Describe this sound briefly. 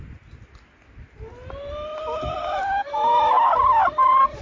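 A flock of brown laying hens clucking and calling, many short rising-and-falling calls overlapping.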